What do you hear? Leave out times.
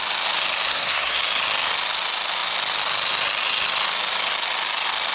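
Electric garden trimmer running steadily, cutting through plant growth.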